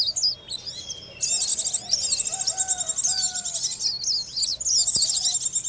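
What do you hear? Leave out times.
Sunbirds (konin) calling in a bird-lure recording: rapid, high-pitched chattering trills in long runs broken by brief pauses, with fainter lower call notes underneath.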